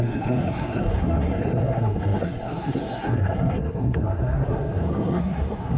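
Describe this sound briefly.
Muffled underwater noise through a camera housing: steady low rumble and gurgling with a faint steady hum, a few short sliding sounds and scattered light clicks.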